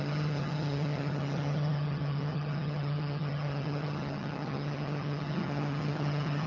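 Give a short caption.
Isuzu six-cylinder turbo diesel engine of a 2008 Link-Belt 330LX excavator running steadily with a deep, even hum, its level swelling and easing a little at times.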